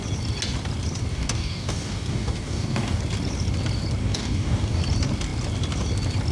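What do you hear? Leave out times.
Wood fire burning inside a steel oil-drum fire barrel: a steady low rumble with scattered crackles and pops. A repeated high chirping goes on in the background.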